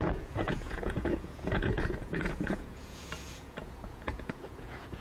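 Irregular knocks and rattles as the old Victa mower is jolted by hand, a few loud clattering knocks in the first three seconds, then only faint ticks. The engine does not run.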